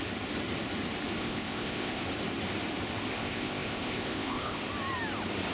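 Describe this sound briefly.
Steady loud roar of whitewater: the class 5 Pillow Rock Rapid on the Upper Gauley River, high dam-release water pounding against the rock.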